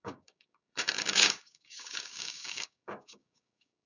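A tarot deck being shuffled by hand: a loud riffle of cards about a second in, followed by a softer rustle of cards for about a second, with a short tap on the table before and after.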